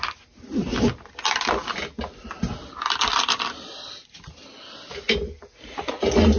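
Handling noises of tools and small parts on a workbench: scattered sharp clicks and clinks, the loudest about one and a half seconds in, a short rustling hiss around the middle, and a few duller knocks near the end.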